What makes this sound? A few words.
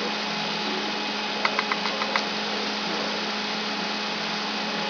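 hum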